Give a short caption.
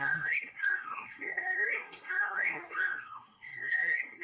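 White-rumped shama (murai batu, Bahorok type) singing: a continuous run of varied whistled notes that slide up and down in pitch.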